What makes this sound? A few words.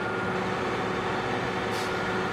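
back-up alarm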